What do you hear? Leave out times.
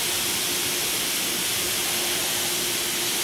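Kval MLX door-routing machine running its homing sequence.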